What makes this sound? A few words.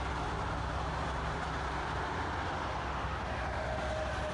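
truck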